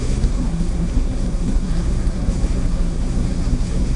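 Volvo B7TL double-decker bus's six-cylinder diesel engine and drivetrain running, heard inside the passenger cabin while riding: a steady low rumble with a thin, steady whine above it.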